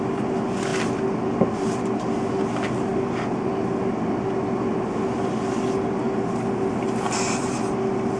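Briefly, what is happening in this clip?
Steady machine hum with one constant low tone.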